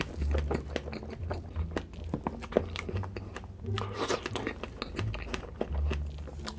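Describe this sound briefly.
Close-miked eating of strawberry cream cake: chewing and mouth sounds with many sharp little clicks as big forkfuls are bitten off and eaten.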